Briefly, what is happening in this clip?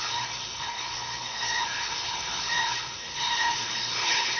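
Craftsman table saw running, its blade ripping lengthwise through a sheet of 3/4-inch red oak faced plywood.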